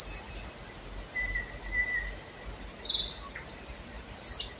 Unnamed Road, Гунча, Вінницька область, Україна - Spring, nightingale singing